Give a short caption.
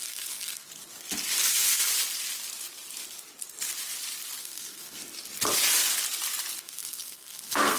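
A kitchen knife shaving the peel off a mango in repeated hissy swishes, with disposable plastic gloves crinkling.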